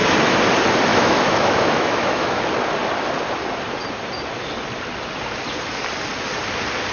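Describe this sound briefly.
Atlantic surf breaking against rocks and washing back over them. It rises and falls with each breaker.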